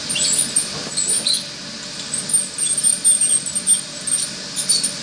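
Ultrasonic dental scaler working tartar off a dog's teeth: irregular high-pitched squeaks and whines as the vibrating, water-cooled metal tip chips at the tartar, over a steady low hum.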